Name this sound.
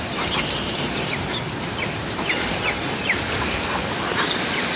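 birds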